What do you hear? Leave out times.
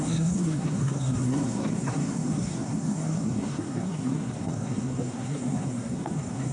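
Steady low drone of a distant boat engine across the water, swelling and fading in level.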